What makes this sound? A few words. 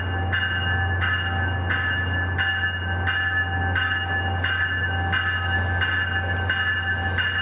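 train bell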